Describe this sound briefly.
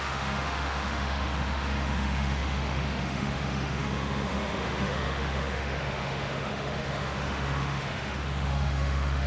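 Lockheed P-3 Orion's four Allison T56 turboprop engines running as it taxis close by.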